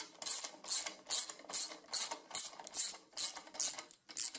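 Socket ratchet clicking in short bursts, about two and a half a second, as the handle is swung back and forth to tighten self-tapping screws; the clicking stops near the end.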